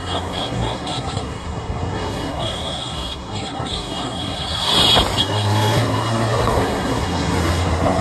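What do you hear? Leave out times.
Motorcycle engine running on the road, its pitch climbing slowly as the bike gathers speed.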